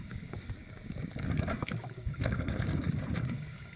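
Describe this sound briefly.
Scuba diver breathing through a regulator underwater.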